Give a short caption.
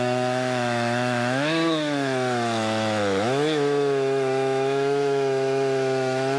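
Husqvarna 455 Rancher two-stroke chainsaw with a 20-inch bar cutting through a log at full throttle, its pitch dipping briefly several times as the chain bogs under load.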